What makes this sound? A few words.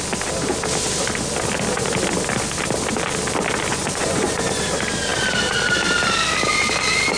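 fire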